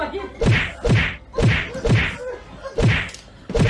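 A run of loud whacks, about two a second, as a cat and a dog trade paw swats at each other.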